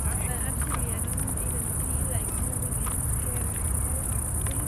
crickets in the meadows, beetween the two runways, the area has been a bird sanctuary for a while, even when the airport was in operation. nowadays, people seem to respect it.
(SD702 DPA4060)